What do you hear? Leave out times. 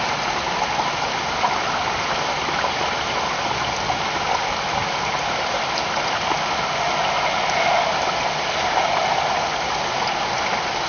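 Steady rain falling, an even continuous hiss with no breaks.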